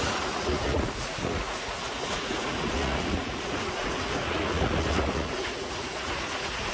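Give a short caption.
Wind and driving rain of a Category 3 hurricane: a loud, dense rushing that swells and eases in gusts, with wind buffeting the microphone in uneven low rumbles.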